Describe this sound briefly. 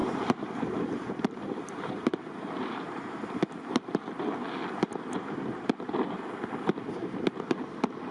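Aerial fireworks display.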